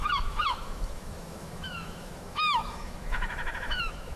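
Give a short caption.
Herring gulls calling.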